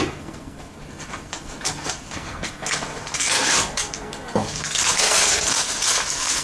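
Packaging of a miniature figure being handled and torn open by hand: a few sharp clicks and taps at first, then dense crinkling and rustling from about the middle on.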